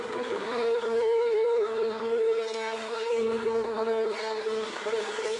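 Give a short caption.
Electric stick blender running in a plastic bucket, whisking xanthan gum into warm water as the mixture thickens into a gel.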